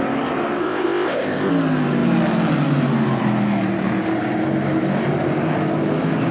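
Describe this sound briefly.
Several winged sprint cars' V8 engines running at speed around a dirt oval.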